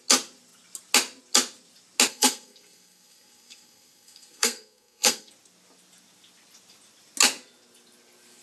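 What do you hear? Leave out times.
Electrical contactor (Allen-Bradley motor starter) clacking in and out as the siren control box's push buttons are worked: nine sharp clacks, loosely in pairs, each dying away quickly, with a faint low hum between some of them.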